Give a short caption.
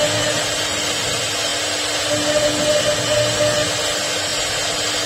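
CNC router spindle running at high speed and cutting into a wooden sign board, a steady high whine with a lower hum that comes and goes.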